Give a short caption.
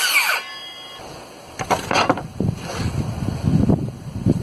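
A power saw winding down just after a cut.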